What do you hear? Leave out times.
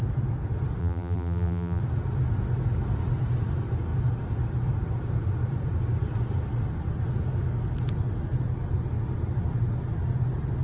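Steady road and engine noise of a car driving along, heard from inside the cabin.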